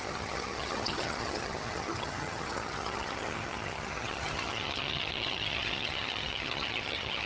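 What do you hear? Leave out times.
Fast mountain river rushing over boulders.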